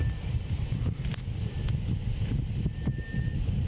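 Wind buffeting the microphone: a steady, fluttering low rumble, with a few faint clicks and a thin high whistle near the start and again about three seconds in.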